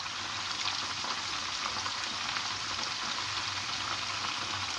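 Tandoori chicken quarters shallow-frying in hot oil in a wok: a steady, crackling sizzle.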